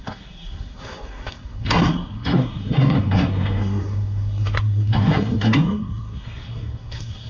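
Wire racks of an electric smoker rattling and scraping as they are slid and handled, with a run of knocks and clanks that are loudest about one and a half to two and a half seconds in and again around four and a half to five and a half seconds in. A steady low hum runs underneath.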